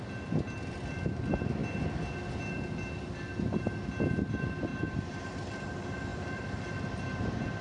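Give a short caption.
A slow double-stack container train rolls past, its wheels rumbling and clattering over the rails, while the grade-crossing warning bell keeps ringing.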